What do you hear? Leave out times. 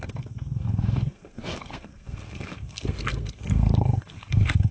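Lionesses growling over a fresh kudu carcass: several low growls.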